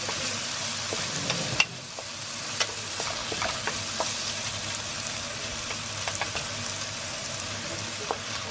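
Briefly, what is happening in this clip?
Diced red and yellow bell peppers sizzling as they sauté in a nonstick frying pan. A wooden spatula stirring them scrapes and taps against the pan now and then.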